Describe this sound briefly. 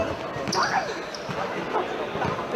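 Indoor futsal play: the ball is kicked and thuds on the sports hall floor now and then, with a few short high squeaks from shoes on the court. Spectators chat throughout.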